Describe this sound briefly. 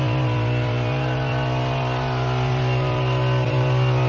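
Gas-powered vibrating power screed, its small engine running steadily and loudly while the screed is drawn across wet concrete to level the slab.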